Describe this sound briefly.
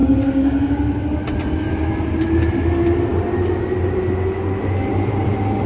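Seibu 2000 series electric train heard from on board, pulling away.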